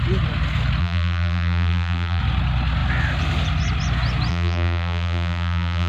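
Massey Ferguson 240 tractor's three-cylinder diesel engine idling steadily. Small birds chirp a few times in the second half.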